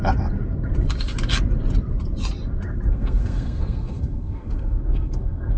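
High wind buffeting a parked van, heard from inside the cabin as a steady low rumble, with a short cluster of sharp clicks about a second in.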